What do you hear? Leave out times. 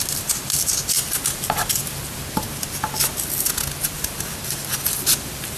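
A serrated knife peeling a raw kohlrabi: repeated scraping and slicing as the blade cuts through the tough skin, with a few sharp clicks among the strokes.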